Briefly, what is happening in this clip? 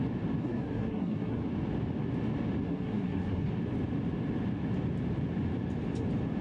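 Steady low rumble of an E2 series Shinkansen running at speed, heard inside the passenger cabin.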